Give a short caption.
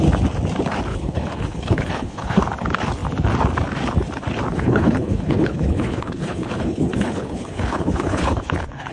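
Footsteps crunching on snow-dusted lake ice, with a loaded sled scraping along behind as it is hauled by a rope.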